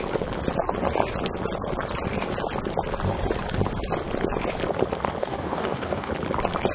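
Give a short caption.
A thick yellow spiced sauce simmering in a stainless steel pan, bubbling with a steady crackle of many small pops.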